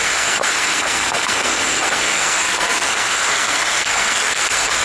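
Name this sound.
footsteps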